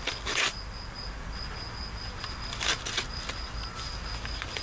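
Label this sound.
envelope cutting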